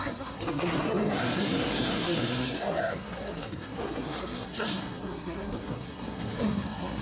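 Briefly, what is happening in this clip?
Rail yard train sounds: scattered clanks and rumble.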